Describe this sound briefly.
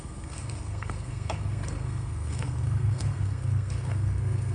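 Chopsticks stirring bean sprouts and fried tofu into a stainless steel pot of simmering sour soup, with scattered light clicks against the pot over a steady low hum.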